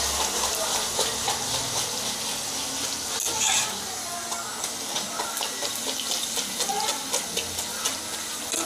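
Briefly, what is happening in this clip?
Hot oil sizzling steadily in a kadai as a puri deep-fries.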